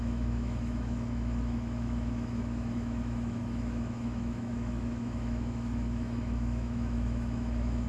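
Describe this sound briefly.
A steady low hum with one constant tone and an even hiss, unchanging throughout.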